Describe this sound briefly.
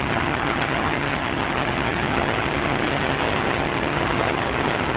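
Fast whitewater river rushing over rocks, a steady noise without a break.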